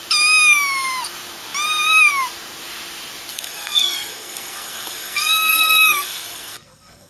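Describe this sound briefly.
Kittens meowing.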